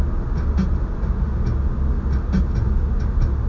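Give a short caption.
Car cabin road noise heard through a windshield-mounted dashcam microphone while driving in rain: a steady low rumble.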